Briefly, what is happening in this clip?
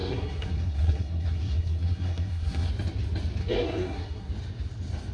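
Freight cars rolling past with a steady wheel rumble and rapid clickety-clack over the rail joints.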